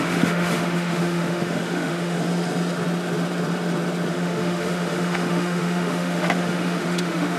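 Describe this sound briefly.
Electric go-kart running on an indoor track.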